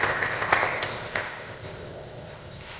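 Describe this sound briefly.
Audience applauding: a dense patter of clapping that starts abruptly and holds steady.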